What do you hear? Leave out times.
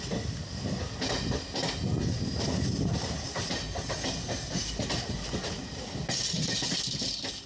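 Indian Railways passenger coach running on the track, its wheels clattering over rail joints with continuous rolling noise, heard from the open coach doorway.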